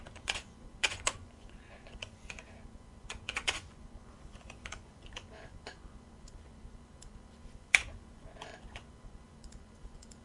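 Computer keyboard being typed on: scattered, irregular keystrokes with short pauses between them, and one much louder click about eight seconds in.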